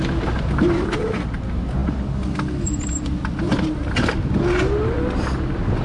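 Mercane MX60 electric scooter's motors whining, the pitch wandering and rising as it speeds up about four and a half seconds in. Underneath are a steady low rumble and frequent small rattles and clicks as it rolls over a rough path.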